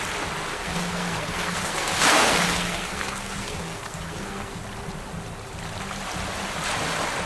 Xiyu Township, Penghu County - next to Fishing port
at the beach, next to Fishing port
Zoom H6 +Rode NT4
22 October 2014, 13:52